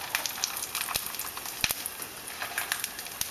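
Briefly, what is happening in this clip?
Scallion pancake sizzling and crackling in oil in a stainless steel frying pan.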